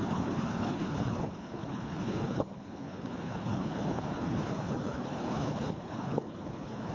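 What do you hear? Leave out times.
Wind buffeting the microphone over the steady rush of heavy surf breaking on the beach.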